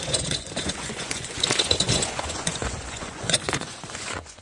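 Footsteps crunching through snow at an uneven pace, with bare twigs brushing against the walker.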